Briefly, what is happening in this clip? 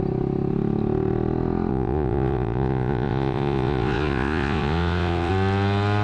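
Suzuki GSX-R150's single-cylinder engine breathing through a WRX GP5K1 aftermarket full-system exhaust, accelerating hard through the gears.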